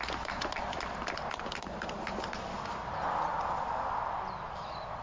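A small group of people applauding: scattered individual hand claps that thin out and die away about two and a half seconds in.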